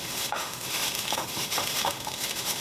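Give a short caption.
A chef's knife slicing raw flank steak on a wooden cutting board, quiet apart from a few sharp knife taps on the board.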